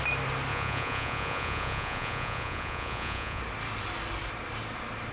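Steady low rumble of vehicle engines, with one light metallic click about a third of half a second in.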